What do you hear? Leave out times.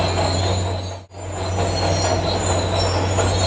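Zoomlion crawler bulldozer's diesel engine running steadily under load with a low drone, while its steel tracks squeal and grind as it pushes gravel.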